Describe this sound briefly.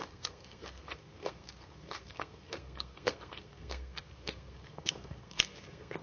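A person chewing and biting into spicy green papaya salad with raw shrimp: irregular crisp crunches and wet chewing clicks.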